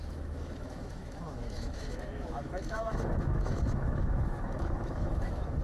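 Outdoor ambience of indistinct voices talking in the background over a low rumble, which grows louder about halfway through.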